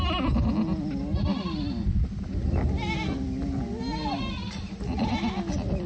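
Goat bleating, a string of short wavering calls about one a second, from a doe that has just kidded and her wet newborn kid.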